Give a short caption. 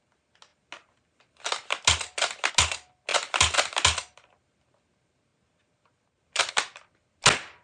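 Plastic clicks and clacks of Nerf pistols being reloaded and primed.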